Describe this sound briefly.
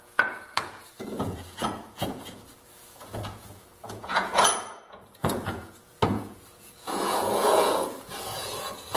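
Hand plane shaving the edge of a wooden block to cut a chamfer.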